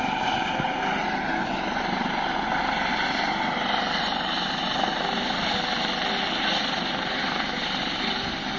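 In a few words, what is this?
helicopter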